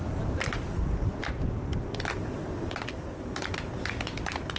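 Irregular sharp clicks and taps, a few each second and crowding together a little past the middle, over a low steady rumble.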